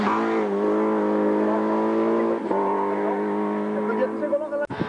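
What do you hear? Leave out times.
Rally cars driven hard through bends one after another, engines revving, pitch climbing and dropping through the gear changes.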